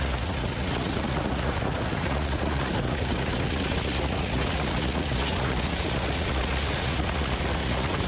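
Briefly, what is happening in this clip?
Go-kart engine running steadily at speed, with wind buffeting the microphone.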